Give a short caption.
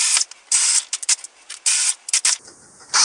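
Hart 20-volt brushless cordless drill running at high speed, boring 7/8-inch holes through a pine 2x4 with a spade bit.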